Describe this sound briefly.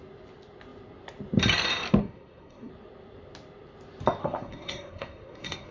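Set lotion bars being popped out of their molds and handled on a hard counter.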